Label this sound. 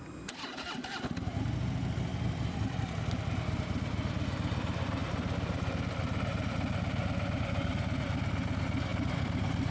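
motorcycle engine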